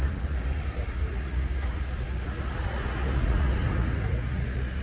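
City street ambience: a steady low rumble of traffic with indistinct voices of passers-by, clearest in the second half.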